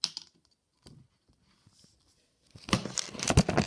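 Handling noise from working on sealed lead-acid batteries and their linking cord: a few light clicks, then from near three seconds in a dense run of clicking, scraping and crackling.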